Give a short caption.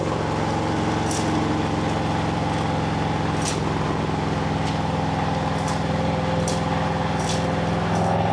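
Harley-Davidson Road Glide Special's Milwaukee-Eight 107 V-twin pulling steadily at cruising speed.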